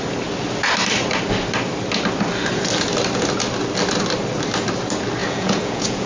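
Light irregular clicks and taps of a small screwdriver and tiny laptop screws being handled, with a louder click cluster about half a second in and another near the end.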